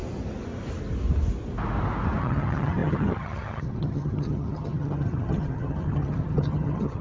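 Outdoor city ambience: a steady low rumble with wind on the microphone, a stretch of hiss about one and a half seconds in, and a few dull thuds.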